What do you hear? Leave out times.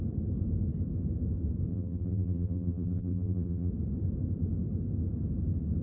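Cabin noise inside an easyJet Airbus jet airliner climbing after takeoff: a steady, loud, low rumble of the engines and airflow, heard from a window seat over the wing.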